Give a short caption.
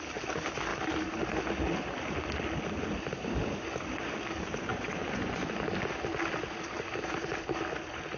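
Mountain bike rolling over a rough dirt trail.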